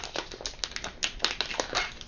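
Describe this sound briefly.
A trading-card booster pack's foil wrapper being torn open and crinkled in the hands: an irregular run of crackles.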